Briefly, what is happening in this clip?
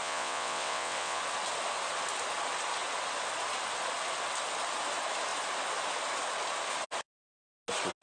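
Steady rain pouring down onto a paved street and tree leaves, an even hiss.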